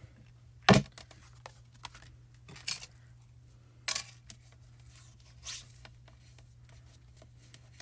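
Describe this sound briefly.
Paper and cardstock being handled on a craft desk.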